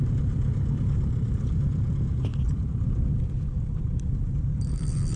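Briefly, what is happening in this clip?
Boat's motor running steadily at trolling speed, a low rumble.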